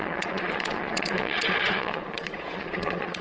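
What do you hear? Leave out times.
Wind rushing over the camera during a parachute descent, with scattered sharp ticks of raindrops striking the camera.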